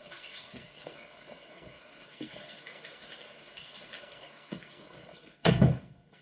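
A tap running water into a sink while hands are washed, a steady hiss with small splashes. It stops about five and a half seconds in, followed by a sudden loud thump and, at the very end, a brief loud high-pitched sound.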